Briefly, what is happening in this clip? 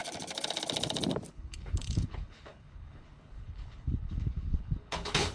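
Air ratchet running down the airbox mounting bolts.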